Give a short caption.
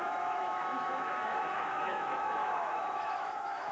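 Football crowd cheering, shouting and talking, many voices overlapping with no single voice standing out.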